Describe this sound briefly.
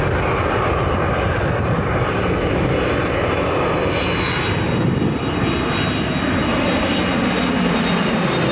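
Boeing 767-300ER airliner on landing approach coming in low overhead.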